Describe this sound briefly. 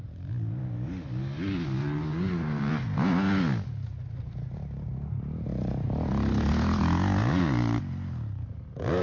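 Honda CRF450RW four-stroke single-cylinder motocross bike on the track, its engine revving up and falling away again and again as the throttle is opened and shut, swelling loudest as the bike passes close.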